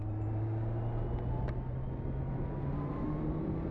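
Sport motorcycle engine running while riding in traffic. Its pitch rises slowly as the bike gathers speed, under steady rushing wind and road noise. A single sharp click comes about one and a half seconds in.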